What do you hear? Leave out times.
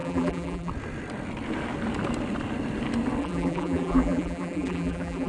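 Giant Trance E+3 electric mountain bike ridden down a trail: a steady rushing riding noise.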